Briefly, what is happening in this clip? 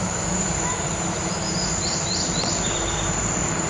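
Insects trilling steadily in two high-pitched tones.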